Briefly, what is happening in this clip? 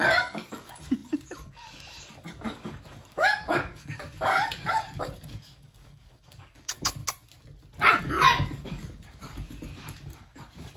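Puppies yapping and barking in play, in three short bouts.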